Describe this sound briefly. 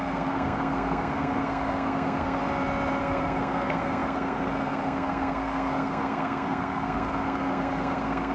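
Diesel engine of a road-rail excavator idling with a steady, unchanging hum.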